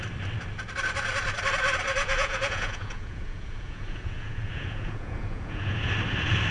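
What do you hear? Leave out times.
Wind rushing over the microphone and tyres running on asphalt as a BMX bike coasts fast downhill.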